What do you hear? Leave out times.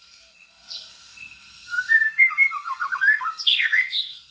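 White-rumped shamas singing: loud, varied whistled phrases that slide up and down, with short pauses between phrases.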